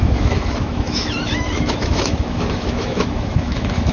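A knife blade slitting and scraping along the packing tape of a cardboard shipping box, giving a few short, sharp crackles and scrapes over a steady low rumble.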